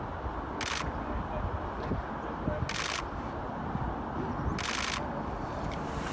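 Three short bursts of camera shutter clicks, roughly two seconds apart, over steady low background noise.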